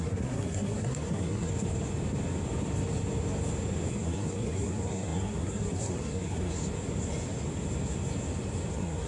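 Airbus A319 airliner cabin noise heard from a window seat over the wing on approach: a steady low rumble of engines and airflow, with a constant hum and a thin high whine running through it.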